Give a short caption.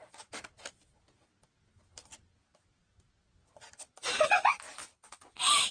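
Pages of a large printed photobook being handled and turned: scattered faint paper ticks and soft rustles.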